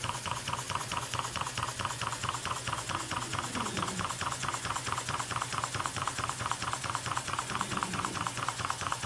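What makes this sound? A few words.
steam engine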